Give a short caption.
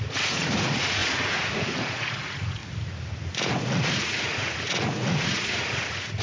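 Wind buffeting the microphone over water noise aboard a dive boat.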